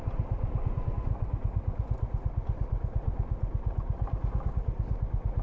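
Motorcycle engine running steadily on the move, heard as a fast, even low pulsing.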